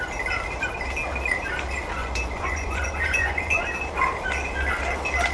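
Small metal bell jingling in irregular little bursts over a steady faint ringing tone.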